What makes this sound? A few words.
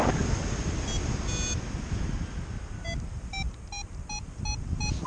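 variometer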